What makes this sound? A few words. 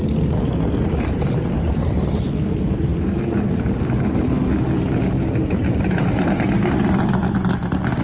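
race car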